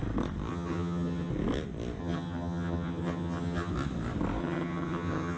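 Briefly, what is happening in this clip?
Dirt bike engine running close up as it is ridden, its pitch rising and falling over and over as the throttle is opened and closed.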